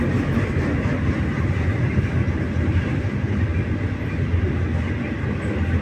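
CPKC local freight train rolling past with a steady low rumble.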